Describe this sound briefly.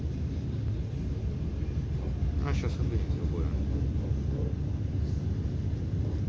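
Steady low rumble of an ES2G electric train running along the track, heard from inside the carriage, with a few brief higher clicks or squeaks.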